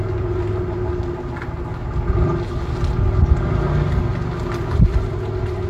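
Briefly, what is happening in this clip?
Supercharged 3.8-litre V6 of a 2002 Pontiac Grand Prix GTP running steadily at low speed as the car rolls slowly, with a couple of brief low thumps.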